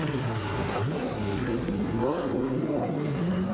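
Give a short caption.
A supercar engine revving hard several times.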